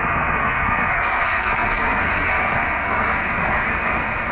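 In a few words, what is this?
car engine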